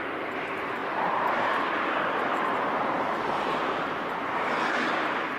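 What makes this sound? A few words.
wind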